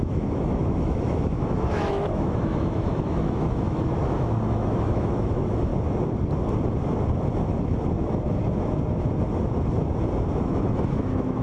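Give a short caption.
Steady wind and road noise of a Corvette cruising at highway speed.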